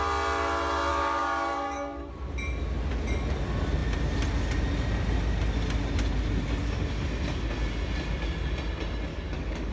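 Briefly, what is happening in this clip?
Diesel locomotive's multi-chime air horn, Rock Island 4506 leading, sounding two long blasts, a short one and a final long one: the grade-crossing signal. After the horn stops, the locomotive's engine and the train's wheels rumble past loudly.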